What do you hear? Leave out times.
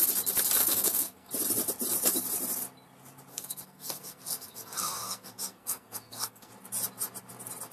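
Twin-tip alcohol marker scratching across paper in quick, scribbled hatching strokes.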